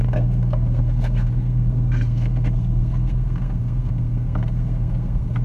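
Light plastic clicks and scrapes as a ProClip dash mount is worked under the edge of a car's dashboard panel, over a steady low hum.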